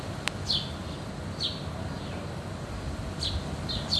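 Short, high chirps, each falling in pitch, repeated about six times at intervals of a second or less over a faint outdoor hiss. The chirps are taken in the title for a kitten imitating a bird.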